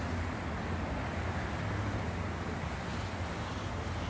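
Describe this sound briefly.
Steady rush of expressway traffic, cars passing at speed on the road beside the tracks.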